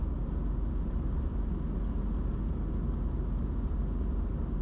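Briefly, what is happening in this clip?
Steady road noise and engine drone inside a moving car's cabin: a deep, even rumble with tyre noise, unchanging throughout.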